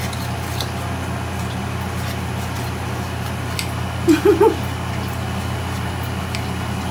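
A steady low hum, with a short burst of three quick pitched vocal sounds about four seconds in.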